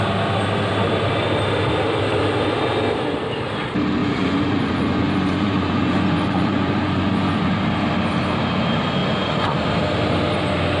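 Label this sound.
motor grader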